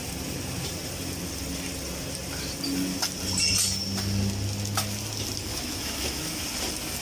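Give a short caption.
Steady sizzling of food frying on a flat-top griddle, with a few light clinks of utensils.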